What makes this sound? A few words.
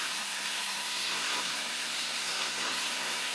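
power tool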